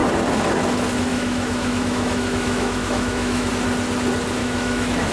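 Steady droning hum of a river passenger ship's machinery as the vessel moves slowly alongside, with one constant low tone and fainter tones above it. There is a brief louder rush of noise at the very start.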